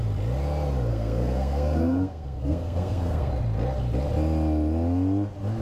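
A Benelli sport motorcycle's engine revved while standing still. The throttle is blipped about three times, and each time the pitch climbs steeply and then falls back as it is released.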